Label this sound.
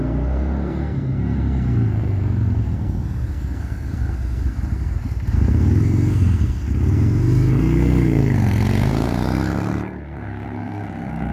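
motorcycle exhaust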